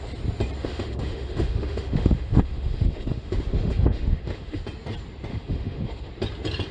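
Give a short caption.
Indian Railways passenger train's coaches rolling past, wheels clattering steadily over the rail joints.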